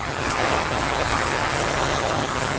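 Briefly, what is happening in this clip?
Sea waves surging and washing through the gaps between coastal rocks, swelling louder several times over a steady low rumble.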